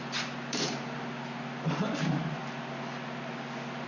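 Objects handled on a wooden workbench: one sharp clack about three quarters of a second in, then a few softer knocks around two seconds, over a steady low hum.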